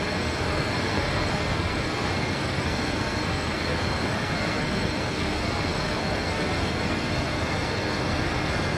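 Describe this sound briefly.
Steady whine of an Easystar 2 model plane's electric pusher motor and propeller, mixed with wind rushing over the foam airframe, recorded by a camera on board.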